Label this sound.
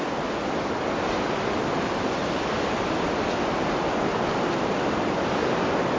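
wind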